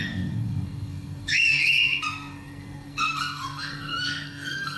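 Cockatiel whistling a tune of its own making: a fading held note, a loud pair of rising notes about one and a half seconds in, then a run of shorter notes.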